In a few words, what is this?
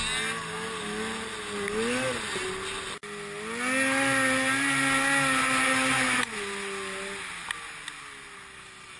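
snowmobile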